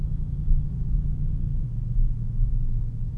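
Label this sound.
car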